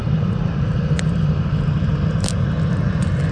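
Motor of a passing boat on the river, a steady low rumble, with a couple of light clicks about half a second in and again about halfway.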